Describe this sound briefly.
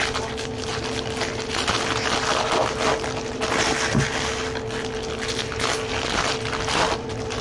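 Foil trading-card pack wrappers crinkling and tearing as packs are opened by hand, in an irregular run of crackles and rustles, over a steady faint hum.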